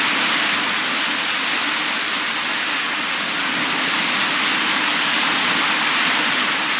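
Surf from small waves breaking and washing up a sandy beach: a steady hiss that swells and eases slowly.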